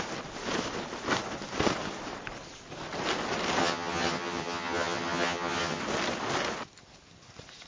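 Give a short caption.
A camouflage tarp being shaken out and flapped by hand: steady, rough rustling of the fabric with repeated sharp snaps.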